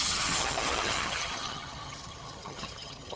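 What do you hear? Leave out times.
Loaded folding kayak being shoved off a sandy bank.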